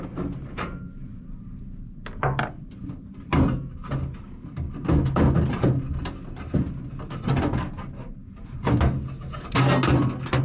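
Sheet-metal electrical box cover of a range hood being unscrewed and worked free of its tabs: irregular clicks, knocks and scrapes of thin steel, the loudest knocks about five seconds in and near the end.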